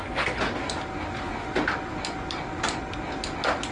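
Light, irregular clicks and taps that come quicker and sharper in the second half, from the left handlebar switches of a Hawk 250 motorcycle being flicked to test lights that are not working. A faint steady hum runs underneath.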